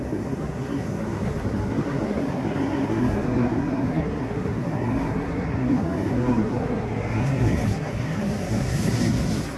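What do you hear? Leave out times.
KVB Stadtbahn light-rail train pulling away from the platform and running past on the rails.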